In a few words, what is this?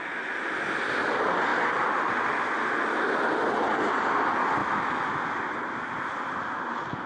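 jet aircraft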